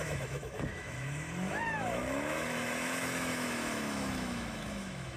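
Diesel Ford Super Duty pickup's engine revving hard during a burnout. The pitch climbs to a peak about two and a half seconds in, then falls away as it eases off.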